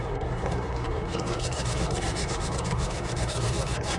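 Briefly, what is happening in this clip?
Steady scrubbing and rubbing as the parts of a motorcycle light switch are cleaned after being sprayed with cleaner.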